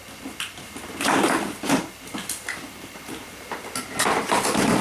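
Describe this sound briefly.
Hollow plastic ball-pit balls clattering and rustling in a plastic tub as a mink burrows through them.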